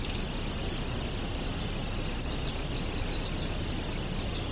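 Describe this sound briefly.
A small songbird singing out of view.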